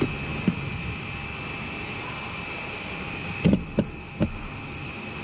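A few short, dull knocks and clunks from the car's seat and the fire-extinguisher mounting under it being handled: two early, then three close together a little after halfway. They sit over a steady workshop hum with a faint high whine.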